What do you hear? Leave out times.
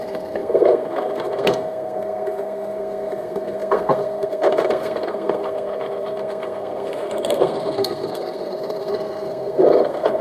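Bench drill press running with a steady motor hum while a 3 mm bit is fed down into a small wooden block. The sound swells briefly each time the bit cuts, several times over.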